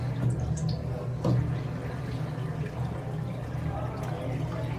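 Flushometer valve flushing a 1974 Kohler Bardon urinal: steady rushing water with a low hum as it washes down the bowl, and a single knock about one and a half seconds in.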